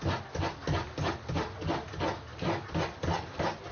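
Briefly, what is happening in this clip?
Mature coconut being grated by hand.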